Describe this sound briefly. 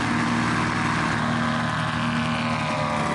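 Paramotor trike engine and propeller running at high power, its pitch sweeping down and back up as it passes.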